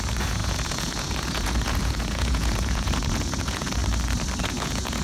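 Steady rain pattering on a family tent's flysheet: an even hiss dotted with many quick drop ticks, over a low rumble.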